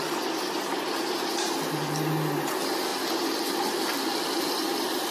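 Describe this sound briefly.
Broth simmering in an electric hot pot, a steady bubbling hiss as raw beef slices cook in it.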